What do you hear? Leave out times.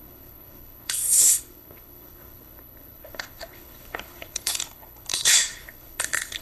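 Dishes and utensils being handled in a small room while food is prepared: scattered clinks, taps and brief scrapes at irregular intervals, a few of them sharper and louder.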